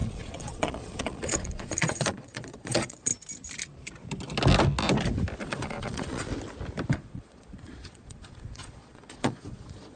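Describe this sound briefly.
Getting out of a car.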